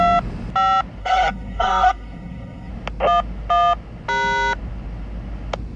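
Touch-tone (DTMF) tones heard over a railway radio: seven beeps, four in quick succession, then two, then a longer one. They are a tone command keyed to a radio-activated crossing.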